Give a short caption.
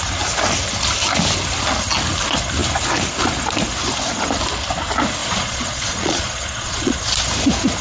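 Cow chewing a raw sweet potato close by: irregular sharp crunches and clicks.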